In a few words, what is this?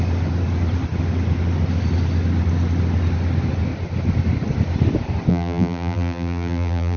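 wind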